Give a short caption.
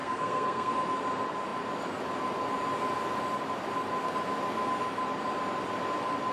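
Milltronics ML CNC lathe running steadily through a thread repair pass, a constant machine hum with one steady high whine held throughout, as the threading tool follows the existing thread at slow spindle speed.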